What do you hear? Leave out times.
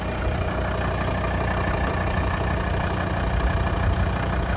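A vehicle engine idling steadily.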